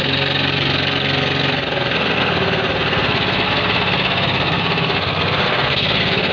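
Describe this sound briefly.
Engine of a wooden outrigger banca boat running steadily under way, a rapid, even pulsing chug.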